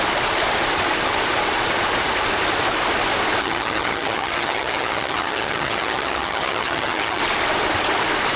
pohorje waterfall from above - pohorje waterfall from the bridge
babbling waters of a stream feeding into the waterfall, recorded from the middle of a small wooden foodbridge
21 November